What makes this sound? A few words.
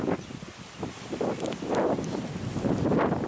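wind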